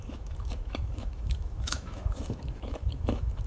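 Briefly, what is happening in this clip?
Crisp raw vegetables, carrot and long bean, being bitten and chewed close to the microphone: a run of irregular crunches.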